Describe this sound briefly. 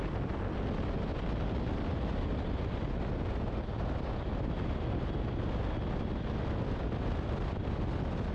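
Steady wind rush on the microphone of a moving motorcycle, with engine and road noise beneath it.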